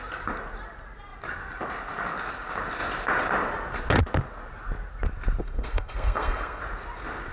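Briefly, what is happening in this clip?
Paintball markers firing in scattered, irregular pops and snaps.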